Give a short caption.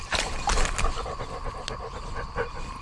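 A dog moving about at close range, making scattered clicks and scuffles.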